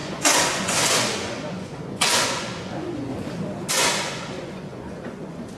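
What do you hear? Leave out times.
10 m air pistols firing.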